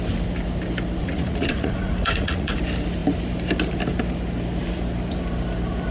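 A makeup brush clicking and tapping against a plastic eyeshadow palette as it picks up powder: a cluster of light, sharp taps about one and a half to three and a half seconds in, over a steady low hum.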